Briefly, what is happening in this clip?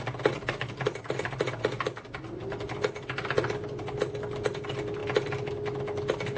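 Continuous touch-typing on an Ajazz AK510 mechanical keyboard with Ajazz's own tactile brown-type switches.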